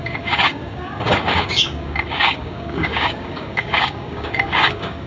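A small pocket-knife blade drawn again and again through the carbide slot of a compact 'Diamond Tapered' pull-through sharpener, which bites the steel. It makes short scraping strokes at about two a second.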